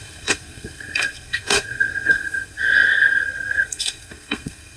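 Light taps and clicks of a mounted rubber stamp being pressed and worked onto a plastic ink pad to ink it, with one sharper knock about one and a half seconds in.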